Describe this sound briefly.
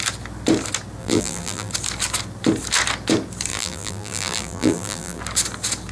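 Large glue stick rubbed across paper in strokes, with paper crinkling and about five short soft knocks.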